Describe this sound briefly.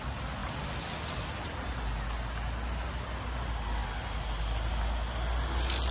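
Steady high-pitched drone of insects in tropical woodland.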